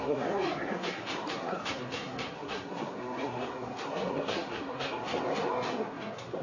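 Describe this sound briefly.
Running sound heard inside a Fukuoka City Subway 1000N-series car at speed: a rapid, continuous run of wheel clicks over the track above a steady rumble of the running gear.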